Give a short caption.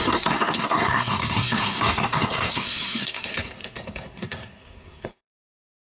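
K'nex ball machine running: its motor-driven lift makes a steady whirring and ticking of plastic parts.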